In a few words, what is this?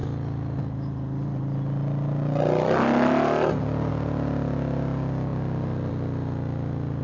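motorcycle engine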